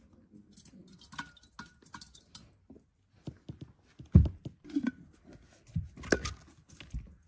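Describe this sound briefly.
Kitchen work: irregular knocks, clinks and thuds of utensils and cookware being handled.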